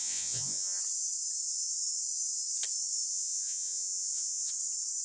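Steady, unbroken high-pitched chorus of insects in the surrounding forest, with a few short sharp clicks and a brief low grunt about half a second in.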